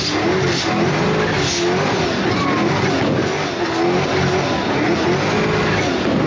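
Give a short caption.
SN95 Ford Mustang doing a burnout: the engine revs hard, its pitch rising and falling over and over as the rear tyres spin and smoke, with tyre noise underneath.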